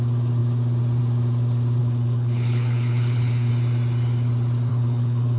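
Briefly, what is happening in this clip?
A steady, loud, low droning tone with fainter higher overtones, unchanging throughout.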